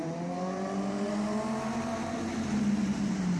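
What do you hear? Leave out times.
A steady engine hum.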